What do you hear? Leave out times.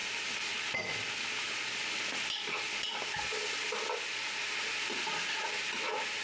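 Bacon, hog jaws, diced onion and bell pepper sizzling in oil in a stockpot, stirred with a spoon that scrapes and clicks against the pot.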